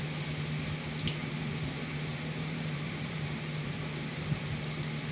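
A steady low electric hum with a soft, even hiss over it and a couple of faint ticks.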